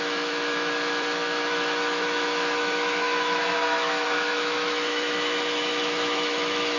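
NASCAR Truck Series race truck's V8 engine held wide open at about 7,500 rpm, recorded on board: a steady, unbroken high engine note with no lift off the throttle.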